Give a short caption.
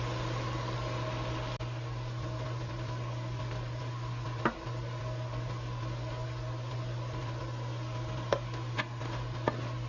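Apples simmering in a nonstick frying pan over a steady mechanical hum.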